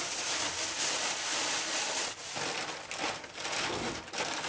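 Plastic bags and food packets rustling and crinkling as they are handled, with irregular small crackles.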